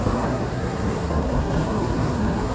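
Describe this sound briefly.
Ocean surf breaking and washing up a sand beach, with wind buffeting the microphone.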